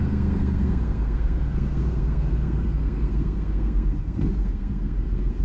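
Honda VFR's V4 engine running under way, with heavy wind rumble on the microphone. Its steady note fades under the rumble after about a second as the bike eases off behind traffic.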